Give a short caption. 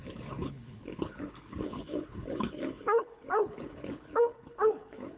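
Pigs calling, from a nursing sow and her piglets, in short, loud cries.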